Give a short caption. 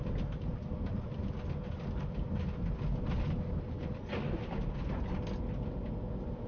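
Car engine and tyre noise heard from inside the cabin while driving: a steady low rumble with a faint steady hum and scattered light knocks.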